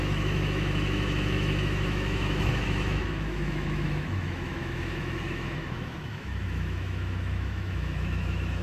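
Machinery running steadily with a low hum; for a few seconds around the middle the hum weakens and changes tone, then settles back.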